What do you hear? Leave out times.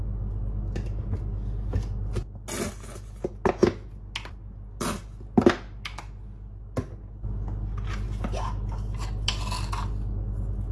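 A spatula stirs and mashes potato salad with mayonnaise in a stainless steel mixing bowl: irregular clicks and short scrapes against the metal, over a steady low hum.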